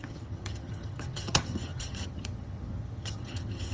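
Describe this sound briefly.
Cardstock handled by hand: faint rustling and light clicks as folded paper sections are pressed and smoothed flat onto fresh glue.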